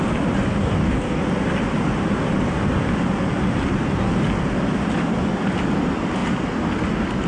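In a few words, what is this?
wind and water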